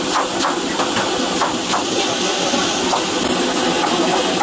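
Chef's knife chopping onion and green chilli on a wooden cutting board: about a dozen irregular sharp taps of the blade on the wood, over a steady hiss.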